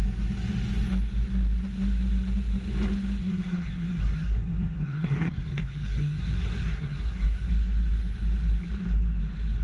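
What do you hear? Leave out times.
Wind rushing hard over the microphone of a wing-mounted camera on a tandem hang glider in flight, with a low drone that slowly falls in pitch.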